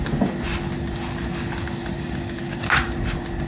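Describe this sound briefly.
Crêpe batter cooking in a hot nonstick frying pan.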